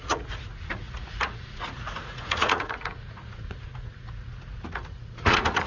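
A step ladder being carried and stood up against a light aircraft's wing: a series of knocks and clatters, a cluster in the middle and the loudest near the end, over a low steady rumble.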